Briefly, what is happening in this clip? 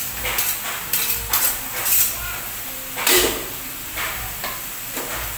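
A spatula scraping and knocking in a wok as fried noodles are stirred and tossed: a run of short, irregular scrapes and clacks.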